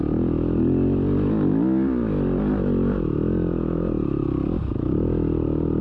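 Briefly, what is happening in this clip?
Yamaha dirt bike engine being ridden on a trail.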